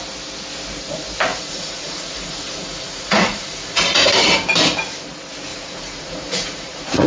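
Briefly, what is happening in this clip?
Pots, pans and utensils clattering at a kitchen stove.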